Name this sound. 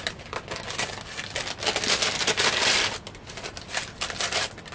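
gift bag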